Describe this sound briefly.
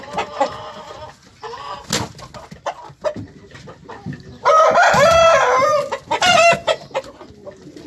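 Herati chickens clucking, with a few loud calls standing out.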